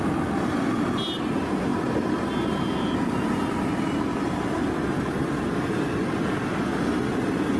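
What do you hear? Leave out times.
Steady street traffic noise, with a few short car-horn toots now and then.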